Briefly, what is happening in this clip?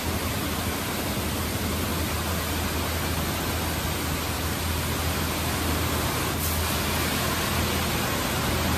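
High-pressure water spraying from the gantry jets of a D&S 5000 touchless car wash onto a pickup truck.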